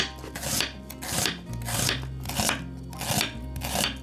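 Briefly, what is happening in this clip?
Kitchen knife slicing a peeled onion on a wooden cutting board.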